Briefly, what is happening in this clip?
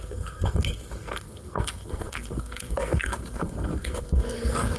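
Close-miked chewing and wet mouth smacks of a person eating rice and mutton curry, a dense, irregular run of short clicks.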